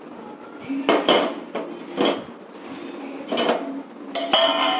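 Steel bowl and spoon clinking and scraping against a cooking pot as soaked kudampuli (Malabar tamarind) is scraped into boiling fish curry: a handful of sharp ringing knocks, with a longer run of scraping clatter near the end.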